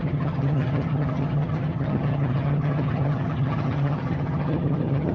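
A car ferry's diesel engines running steadily under way: a low, even drone with a rushing noise over it.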